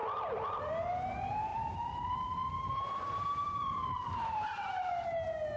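Police car siren: a few quick yelping sweeps, then one long wail that climbs slowly and falls away through the second half, with a low rumble underneath.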